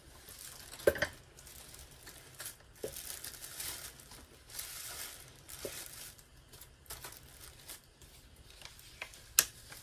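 Tissue paper and a paper envelope rustling and crinkling as a small doll suitcase is opened and its contents handled, with a few sharp clicks, the loudest about nine and a half seconds in and another about a second in.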